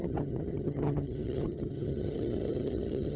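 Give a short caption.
Twin-engine police helicopter's turbines running on the ground.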